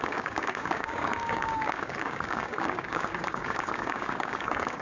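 Crowd applauding, with one short whistle about a second in.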